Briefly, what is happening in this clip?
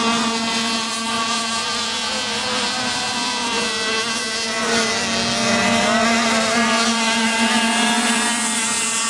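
Several radio-controlled racing boats' small two-stroke engines running flat out as they lap the course, their high buzzing overlapping and wavering in pitch as boats pass by.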